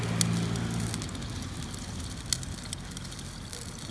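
Wood campfire crackling, with scattered sharp pops and snaps. A low steady hum sounds through the first second, then fades.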